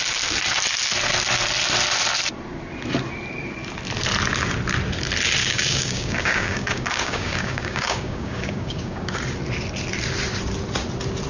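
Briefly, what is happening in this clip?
Scissors cutting through sheets of dried laver (gim).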